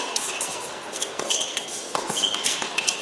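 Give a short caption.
Tennis rally on an indoor hard court.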